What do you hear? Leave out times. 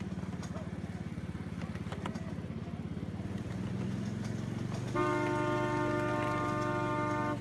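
Miniature ride-on train running along its track with a steady low hum.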